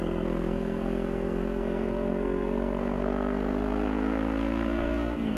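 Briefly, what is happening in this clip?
Motorcycle engine heard from the rider's seat.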